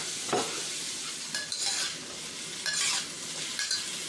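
Chicken and vegetables sizzling in oil in a hot wok, with a metal wok spatula scraping and clinking against the wok several times as the food is stirred.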